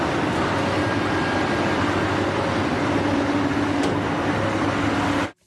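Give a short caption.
Caterpillar 6015B hydraulic mining excavator working, a loud steady machine noise with a low hum, as it tips sand from its bucket into a dump truck.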